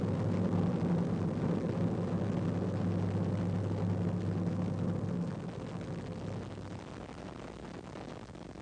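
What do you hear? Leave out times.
Space Shuttle Columbia's solid rocket boosters and main engines during ascent.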